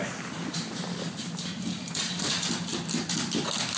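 A Braque Français's claws clicking quickly on a hardwood floor as she runs, starting about halfway in.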